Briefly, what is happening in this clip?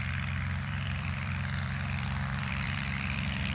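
Piston engines of vintage propeller warplanes running at takeoff power.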